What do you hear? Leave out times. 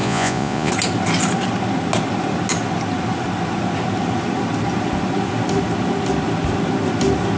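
A metal spoon and hands working a thick pâté mixture in a stainless steel mixing bowl.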